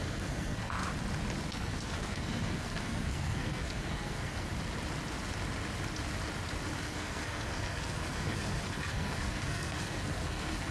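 Steady rain falling: an even hiss with a few scattered light ticks.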